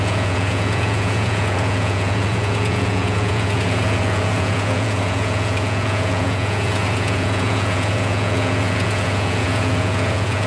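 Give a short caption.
Tractor engine running steadily under load, driving a Papec one-row forage chopper that is cutting standing corn and blowing the chopped silage into a wagon: a loud, even mechanical drone with a strong low hum.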